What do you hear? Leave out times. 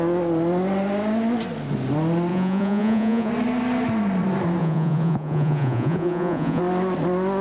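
Ford RS200 Group B rally cars' turbocharged four-cylinder engines at full throttle on a gravel stage, the pitch climbing and dropping again and again through gear changes and lifts off the throttle.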